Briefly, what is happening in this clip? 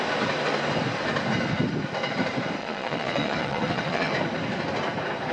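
Freight train running past on the rails, its wagons rumbling and clattering over the track and slowly fading as it moves away.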